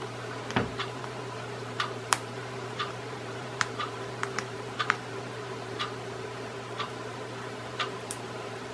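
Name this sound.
clock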